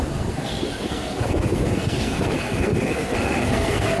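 Low, uneven rumble of street traffic, with a faint steady high tone running through it.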